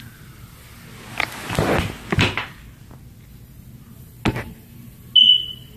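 Bedding rustling and a body sliding off a bed onto a wooden floor, with a few soft knocks. Then one sharp click, and two short, high chirps about half a second apart near the end, which are the loudest sounds.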